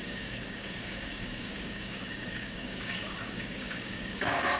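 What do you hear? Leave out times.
Filet mignon searing in a hot pan, a steady sizzle.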